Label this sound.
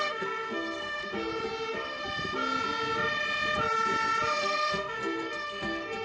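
siren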